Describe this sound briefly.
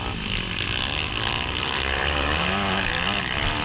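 Off-road motorcycle engine at race pace heard from on board, its revs rising and falling again and again through gear changes and corners.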